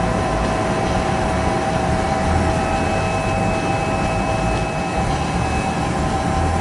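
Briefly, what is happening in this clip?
Steady hum of a powered-up Romi Galaxy CNC lathe standing with its spindle stopped, with a couple of steady whining tones over it.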